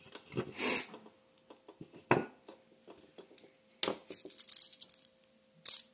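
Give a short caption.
Fingers handling and pulling stiff 60-pound monofilament leader line while wrapping a snell knot on a hook.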